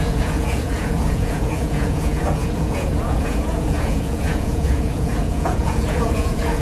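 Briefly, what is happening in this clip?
A wooden spoon stirring and scraping a flour roux in a frying pan on a stove, in many small strokes over a steady low hum.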